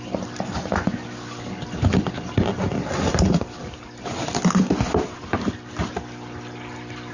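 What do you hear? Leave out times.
Cardboard shipping box being opened.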